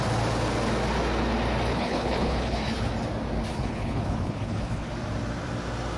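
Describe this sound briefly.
Heavy trucks driving past one after another at close range, diesel engines running.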